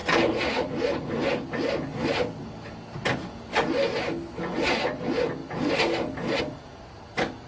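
Starter cranking the 1967 Cadillac's 429 V8 after 30 years without running: the engine turns over slowly in an even rhythm of about two to three strokes a second over the starter's hum, and it does not catch. The cranking stops about six and a half seconds in, and a single click follows.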